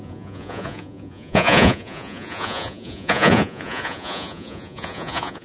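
Snow crunching as a person moves about on it with a snow shovel: a series of short, loud crunches, the strongest about one and three seconds in.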